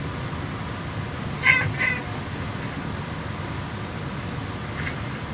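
Two short, harsh calls about one and a half seconds in, then faint high chirps of small birds every second or so, from a bird video playing on a computer.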